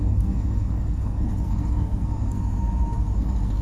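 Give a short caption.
2011 Pesa Elf 27WE electric multiple unit running along the line: a steady low rumble of the train in motion with a faint constant whine.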